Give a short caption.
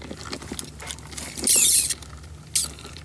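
A small plastic doll being dipped in and lifted out of a plastic bowl of water: light taps, drips and splashes, with short squeaks.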